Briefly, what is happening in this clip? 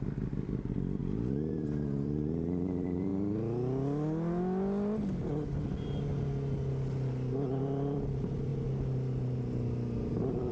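Sport motorcycle engine pulling through the gears: the note climbs and drops back with each upshift a few times, eases off and picks up again part-way through.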